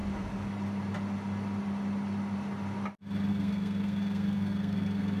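BPL microwave oven running in convection mode, a steady low hum that drops out for an instant a little over two and a half seconds in, then carries on unchanged.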